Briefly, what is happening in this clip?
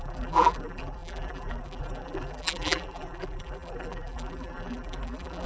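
Hardtail mountain bike ridden over a bumpy dirt trail, heard from a chest-mounted camera: steady tyre rumble and rattling of the bike over the bumps, with a couple of sharper knocks.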